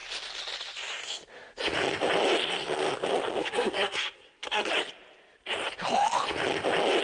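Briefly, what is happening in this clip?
A man's wet, fluttering slurp sucked through the teeth, the Hannibal Lecter imitation that follows the 'fava beans and a nice Chianti' line. It comes in about five rasping bursts.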